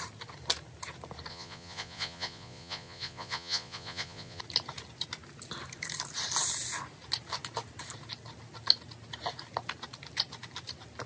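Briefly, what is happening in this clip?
Close-up crunching and chewing of crispy fried chicken, a run of sharp crackles from each bite.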